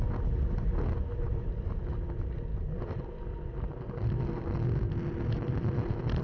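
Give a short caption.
Mazda MX-5 race car's four-cylinder engine at racing speed, heard from inside the cockpit under heavy wind and road rumble.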